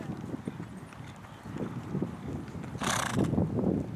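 A dressage horse trotting on a dirt arena, its hoofbeats thudding in a steady rhythm, with a short loud snort about three seconds in.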